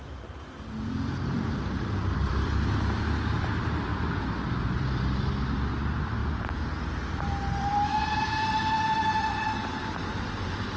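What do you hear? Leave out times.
Road traffic rumbling over a level crossing beneath a concrete road bridge.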